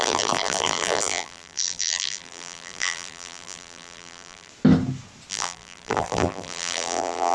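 Water bubbling in a glass bong as smoke is drawn through it, then a few clicks, a sharp thump about four and a half seconds in and two lighter knocks, and near the end a long breathy exhale of smoke.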